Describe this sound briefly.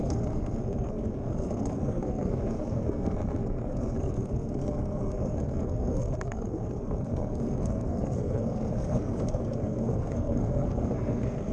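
Mountain bike rolling along a loose gravel road: a steady rush of wind over the camera's microphone, with the tyres crunching on stones and small rattles and clicks from the bike.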